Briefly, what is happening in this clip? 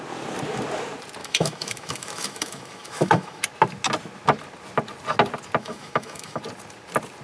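Irregular light clicks and taps of a Torx bit and bolts being started by hand behind a steering wheel to fasten the driver's airbag module.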